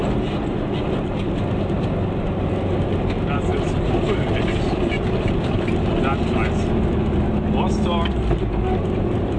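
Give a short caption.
Goggomobil's small two-stroke twin engine running steadily as the car drives along, heard from inside the car together with road noise.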